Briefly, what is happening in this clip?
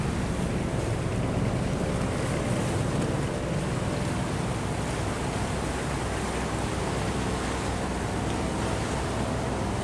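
Diesel engines of steel cargo barges running hard against the current through a sluice gate, over loud churning, rushing water.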